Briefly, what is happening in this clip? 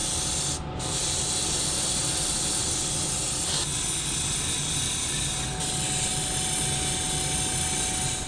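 Paint sprayer hissing steadily as primer is sprayed in long passes.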